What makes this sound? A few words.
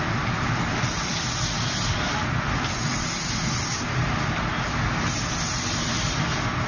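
paint sprayer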